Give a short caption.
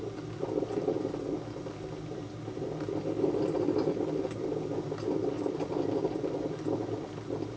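Melitta Look Therm Timer filter coffee machine brewing: water bubbling and gurgling as it boils through the heater.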